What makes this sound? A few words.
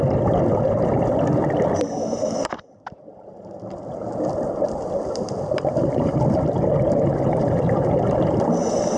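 scuba bubbles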